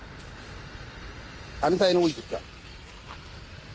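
A man's voice speaks one short phrase about two seconds in, over a steady low background rumble.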